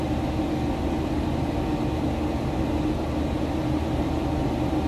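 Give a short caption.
Steady cabin noise of a Boeing 737-900 climbing after takeoff: the even drone of its CFM56-7B turbofan engines and airflow, heard from a window seat inside the cabin, with a low hum and a few faint held tones.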